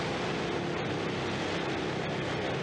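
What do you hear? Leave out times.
2012 Yamaha Jupiter Z 115cc single-cylinder four-stroke underbone engine running steadily under way, heard from the bike with road and wind noise.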